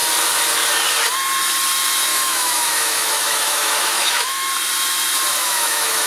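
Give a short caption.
Makita 36V (twin 18V battery) cordless chainsaw cutting through a rough-sawn treated timber post at full throttle, the chain ripping through the wood. The motor's whine sags in pitch as the chain bites and recovers again, over about five stretches.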